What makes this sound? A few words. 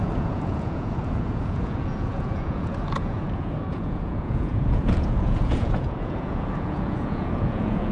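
wind noise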